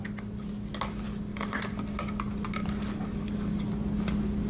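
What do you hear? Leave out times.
Scattered light clicks and taps of plastic being handled as a USB cable is plugged into a small power bank and a mini desk fan is moved about, over a faint steady low hum. The fan is not yet running.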